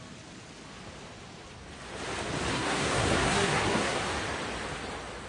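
Rushing surf: a single sea wave swells in from about one and a half seconds in, peaks, then slowly washes away.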